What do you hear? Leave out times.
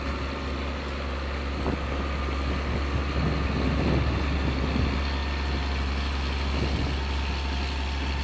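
John Deere 670G motor grader's diesel engine running steadily under load while its blade cuts and spreads gravel.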